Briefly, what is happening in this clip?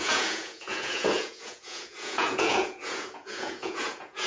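A man breathing hard between exercise reps, with irregular thumps and knocks from hands and bare feet hitting a floor mat and the pull-up bar during pull-ups and burpees.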